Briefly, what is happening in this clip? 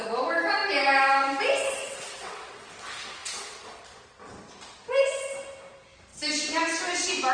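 A woman's voice talking in short phrases, words not made out, with pauses between them.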